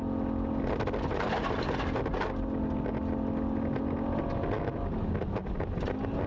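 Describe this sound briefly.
Rally car engine at full stage pace, heard from inside the cabin, its pitch rising and dropping repeatedly through gear changes. Several spells of loud hiss from the tyres and loose gravel under the car.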